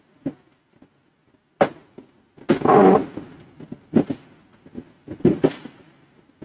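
A few scattered clicks and taps from a computer mouse and keyboard, the loudest a short burst about two and a half seconds in.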